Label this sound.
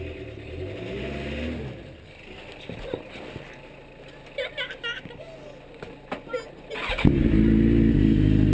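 motorcycle engine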